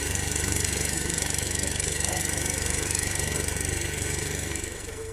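A steady mechanical hum with a rattle, like a small motor running, fading away near the end.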